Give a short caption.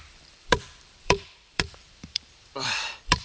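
Knife being batoned through a small block of wood to split kindling: a wooden stick strikes the spine of the blade in seven sharp knocks at uneven intervals. There is a short hiss just before the loudest knock.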